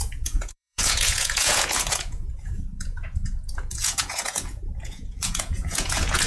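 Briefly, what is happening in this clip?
A foil trading-card pack wrapper torn open and crinkled by hand, in three bursts of crinkling.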